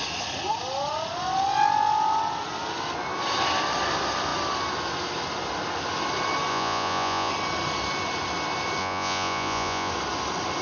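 BWD5-40 stainless steel variable-speed booster pump kicking in under demand. Its motor whine rises over a couple of seconds as the drive spools up, then the pump runs steadily with water rushing through the pipework, holding a 4.5 bar setpoint.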